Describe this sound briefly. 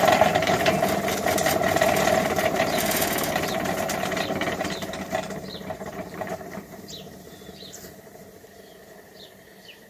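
Electric cream separator running, its motor and spinning bowl making a steady whir with a fast rattle.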